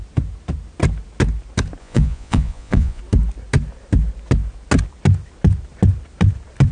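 A hand-held stone striking hard, dry clay soil again and again to break it up: a steady rhythm of sharp knocks, about two and a half a second, each with a dull thud beneath it.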